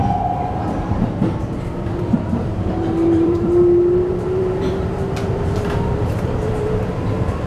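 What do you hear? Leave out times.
Keikyu New 1000 series train with Toyo IGBT-VVVF inverter pulling away, heard from inside the car: over the steady rumble of the running train.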